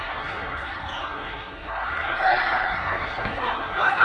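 A football bouncing and being kicked on the hard floor of a sports hall during a game, with a sharp knock at the start and another near the end. Indistinct voices of players and spectators run underneath and get louder about halfway through.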